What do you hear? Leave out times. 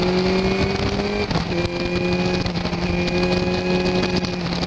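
Motorcycle engine at full speed on a race track.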